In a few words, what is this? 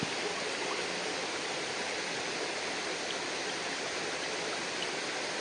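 creek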